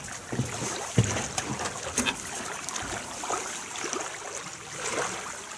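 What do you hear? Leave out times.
Lake water lapping and splashing around a moored floatplane's floats, with scattered knocks and thumps as people step on the rocks and climb onto the float, over light wind.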